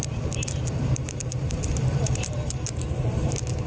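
Hino Selega coach's inline-six diesel engine idling with a steady low hum while the bus stands at the stop. Scattered sharp clicks and ticks sound over it.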